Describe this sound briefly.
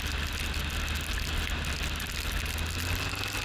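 The engine of a small open vehicle runs steadily on the move, under a constant rush of wind and road noise with scattered ticks.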